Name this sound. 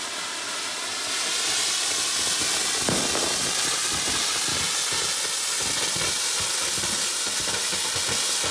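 firework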